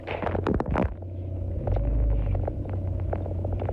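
Low, steady rumble of a car on the road, heard from inside the cabin, with a short burst of knocks and rustling in the first second and a few light clicks after.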